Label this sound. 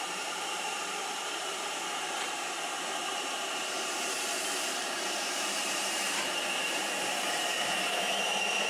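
steam locomotive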